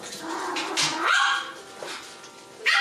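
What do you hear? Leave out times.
Six-week-old toy poodle puppies yapping.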